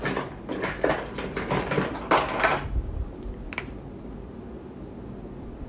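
Handling noise: a quick run of knocks, taps and rustles for about three seconds, then a single click about three and a half seconds in, then steady low room hiss.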